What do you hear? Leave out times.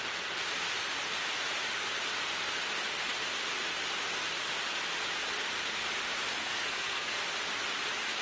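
Loud, steady rush of wind and engine noise inside a B-17's fuselage in flight, with the bomb bay doors open; the four radial engines add a faint low hum under the wind hiss.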